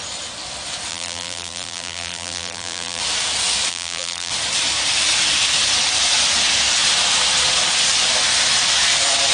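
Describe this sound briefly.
N scale model train, a brass locomotive pulling passenger cars, running round a curve.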